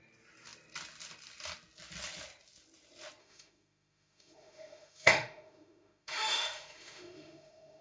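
A knife cutting through a baked puff-pastry roll, the crisp flaky crust crackling and tearing in several short bursts. A single sharp knock a little over four and a half seconds in is the loudest sound.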